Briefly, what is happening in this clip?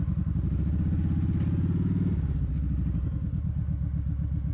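Kawasaki Vulcan 1700 Vaquero's V-twin engine running loud on the move, its pitch rising and falling with the throttle.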